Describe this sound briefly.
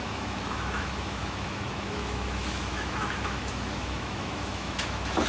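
Steady low background hum.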